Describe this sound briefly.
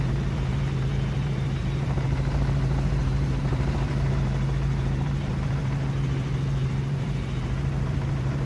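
Helicopter engine and rotor running steadily in flight, heard from inside the cabin: a loud, unchanging low drone over a constant rush of noise.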